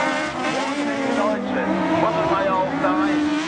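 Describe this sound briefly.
Autocross racing car engines at race speed, loud and continuous. Their pitch drops and climbs back several times as the drivers lift off and accelerate through the corners.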